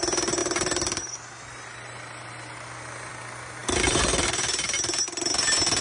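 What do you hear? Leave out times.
Corded electric jackhammer breaking up a concrete sidewalk slab to reach a broken water line.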